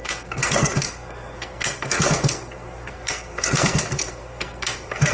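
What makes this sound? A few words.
motorcycle engine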